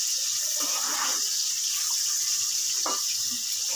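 Potato pieces frying in hot oil in a pan, a steady sizzle while being stirred with a spatula.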